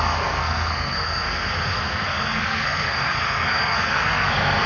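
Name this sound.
cricket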